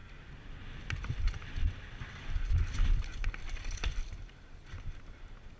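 Mountain bike riding down a dirt forest trail: tyres rolling and skidding on dirt, with the bike rattling and clicking over bumps and low thumps, heaviest about two and a half seconds in.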